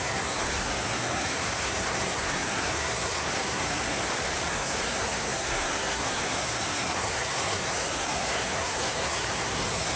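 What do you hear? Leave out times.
Heavy rain pouring down steadily onto waterlogged turf and standing water, an even hiss with no let-up.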